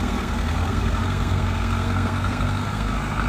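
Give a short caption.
Diesel engines of heavy earthmoving machinery running continuously.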